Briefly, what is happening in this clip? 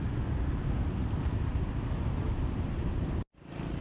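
Motorbike ride through city traffic: a steady rumble of engine, road and passing traffic.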